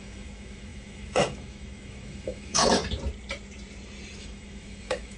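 Meat juices dripping from a metal sieve of freshly browned beef steak into a plastic bowl: a sharp tick about one and a half seconds in, a short burst of noise near three seconds, and a fainter tick near the end.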